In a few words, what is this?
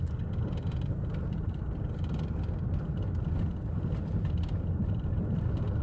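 car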